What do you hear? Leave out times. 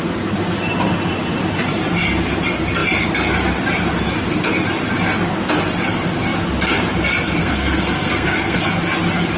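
A metal ladle stirring in a steel wok, clanking sharply against the pan several times over a steady low rumble from the gas burner and kitchen exhaust hood.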